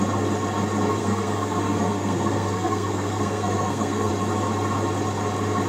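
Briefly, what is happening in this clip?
LG Direct Drive front-loading washing machine on a wash cycle: the drum tumbling wet laundry with water sloshing over a steady motor hum.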